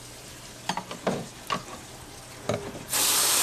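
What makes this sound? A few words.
water spray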